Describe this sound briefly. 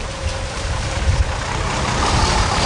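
Cars driving slowly along a rutted, waterlogged dirt road, engine rumble and tyres in mud and puddles.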